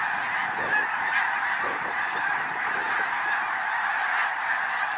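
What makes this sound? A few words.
goose flock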